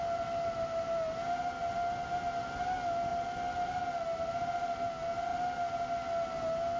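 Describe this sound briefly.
DJI FPV drone's motors and propellers whining steadily in flight, a held single pitch that wavers slightly with throttle, over a rush of air noise.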